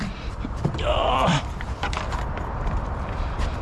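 Suzuki Alto's driver door unlatched from the inside handle and opened, then rustling and handling noise as someone climbs out, with a louder scraping burst about a second in and scattered clicks. The engine is off.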